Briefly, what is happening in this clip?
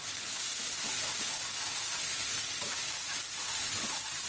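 Sliced Japanese long onion sizzling in oil in a nonstick frying pan, stirred with chopsticks that click and scrape against the pan.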